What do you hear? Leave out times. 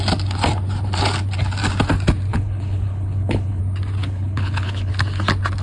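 Action figure's clear plastic blister packaging being pried and torn open by hand, crinkling and crackling with scattered sharp snaps.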